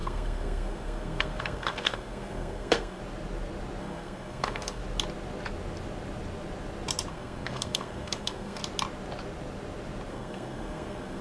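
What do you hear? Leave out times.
Computer keyboard keys and mouse buttons clicking at irregular intervals, with clusters of quick clicks, while hotkey shortcuts are pressed in a 3D modelling program, over a faint steady low hum.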